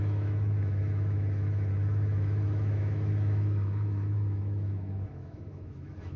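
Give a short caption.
Mercedes-Benz 1620 truck's six-cylinder turbodiesel pulling steadily, heard from inside the cab.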